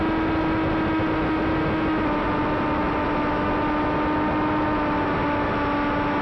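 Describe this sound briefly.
Electric motor and propeller of an FT Explorer RC plane in flight, heard from its onboard camera: a steady whine over a hiss of wind.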